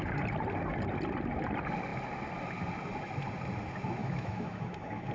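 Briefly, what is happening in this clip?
A scuba diver breathing through a regulator underwater.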